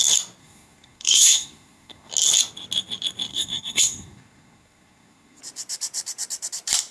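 A hand file scraping across a small brass lighter part: three separate strokes, then a run of short quick strokes, and later a faster run of small rapid strokes ending in a sharp click.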